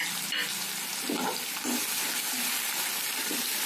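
Chopped onion and green chillies sizzling in hot oil and ghee in a kadai, with a metal spoon scraping and clinking against the pan several times as they are stirred.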